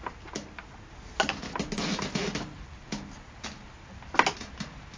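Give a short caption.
Sporadic light clicks, taps and clinks of metal parts and bolts being handled.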